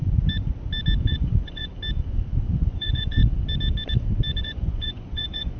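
Handheld metal-detecting pinpointer giving short, high beeps at irregular intervals, more often in the second half, as it is worked through the hole and picks up the buried target nearby. Low scraping of soil and pine needles underneath.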